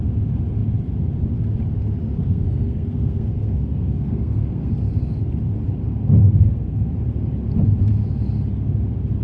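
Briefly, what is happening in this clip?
Steady low rumble of road and engine noise heard from inside a moving vehicle's cabin at highway speed.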